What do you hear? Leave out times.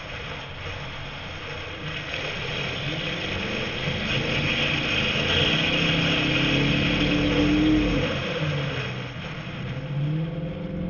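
Chevy Avalanche's V8 with a Flowmaster exhaust, revving up and down under load as the lifted truck drives over soft sand dunes.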